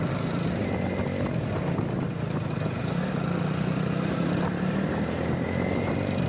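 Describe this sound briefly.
Motorcycle engine running while riding, its pitch wavering up and down with the throttle.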